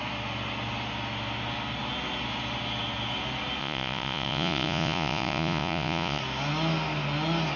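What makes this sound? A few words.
chainsaw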